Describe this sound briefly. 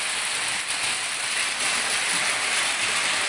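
Heavy rain falling steadily, a dense even hiss of drops on the ground and roofs.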